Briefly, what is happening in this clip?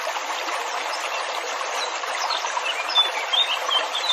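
Outdoor ambience.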